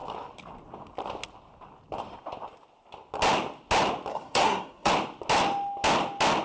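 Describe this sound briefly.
Rapid 9mm pistol fire from a Glock 34.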